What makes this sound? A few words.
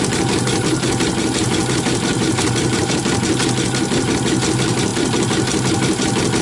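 embroidery machine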